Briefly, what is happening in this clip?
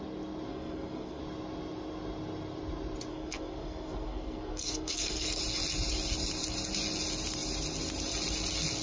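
Shielded metal arc (stick) welding with a 7018 rod on a cheap 110-volt welder.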